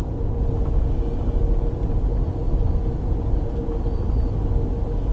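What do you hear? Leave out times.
Steady low rumble of a moving Amtrak passenger train heard from inside the car, with a constant hum.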